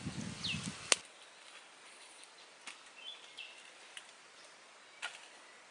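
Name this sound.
bird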